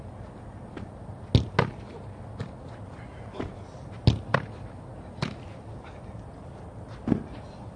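Scattered sharp thuds and slaps from a goalkeeping drill: a football being caught in goalkeeper gloves and bounced, and boots landing on artificial turf. About eight impacts come unevenly, several in quick pairs.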